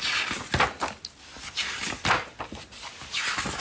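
Pages of a spiral-bound Erin Condren LifePlanner being turned by hand: three page turns, each a papery swish ending in a slap as the page lands.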